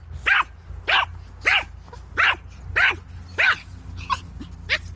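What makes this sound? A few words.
dog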